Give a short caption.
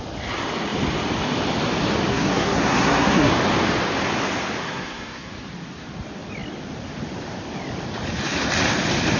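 Ocean surf breaking and washing up a sandy beach, swelling and fading with each wave, with wind rumbling on the microphone.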